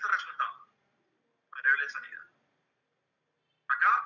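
Speech only: a voice in two short phrases, with complete silence between them.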